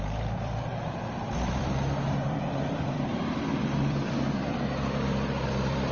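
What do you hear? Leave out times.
Tractor diesel engine running hard, its pitch rising and falling.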